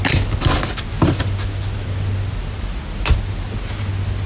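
Trading cards and card packs being handled: a few soft clicks and taps spread apart, over a quiet room with a faint low hum.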